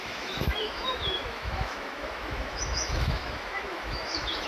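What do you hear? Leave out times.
Outdoor woodland ambience: small birds give a few short, high chirps over a steady hiss.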